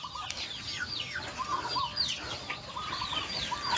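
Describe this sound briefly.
Chickens clucking, with many short repeated calls.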